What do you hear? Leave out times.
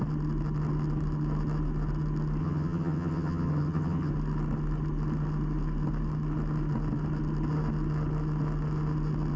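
Boat engine running at a steady cruising speed.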